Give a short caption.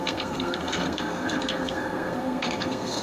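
Computer keyboard keys being typed, faint scattered clicks at an uneven pace.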